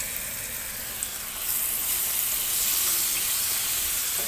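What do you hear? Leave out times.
Baking-powder-coated potato strips deep-frying in hot oil in a wok, a steady sizzle.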